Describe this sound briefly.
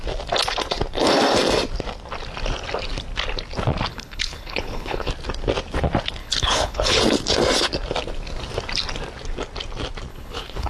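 Close-up eating sounds of noodles in soup taken with chopsticks.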